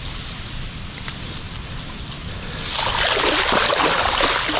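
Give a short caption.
Water splashing and sloshing in shallow water at the reedy edge.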